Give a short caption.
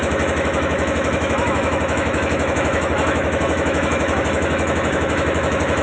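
Boat engine running steadily at a constant speed: an even hum with a fast regular pulse that does not change.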